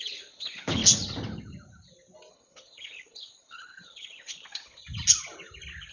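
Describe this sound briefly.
Budgerigars chirping and chattering: many short, sharp high chirps over a continuous warbling.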